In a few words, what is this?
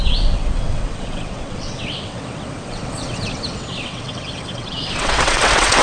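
rain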